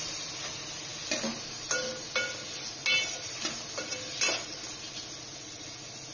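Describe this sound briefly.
Sliced onions and tomatoes sizzling in a metal pot while a metal spoon stirs them, clinking and scraping against the pot.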